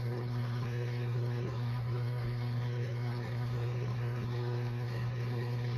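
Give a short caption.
EMD SD40-2 locomotive's turbocharged 16-cylinder 645E3 diesel prime mover running steadily at full throttle (notch 8) during a load test, a loud, even drone with steady whining tones over a deep hum.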